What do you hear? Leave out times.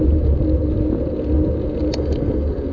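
Riding noise from a bicycle-mounted action camera: a fluctuating low rumble of wind on the microphone, with a steady hum from the tyres on the road.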